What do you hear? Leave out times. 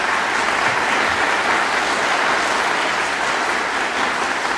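Audience applauding.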